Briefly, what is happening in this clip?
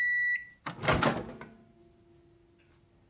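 Microwave oven running with a steady hum that winds down as the timer ends.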